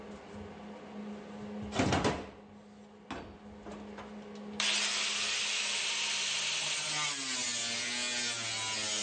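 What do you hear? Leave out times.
A handheld power tool working sheet metal.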